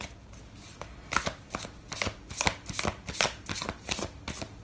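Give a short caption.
A deck of tarot cards being shuffled by hand.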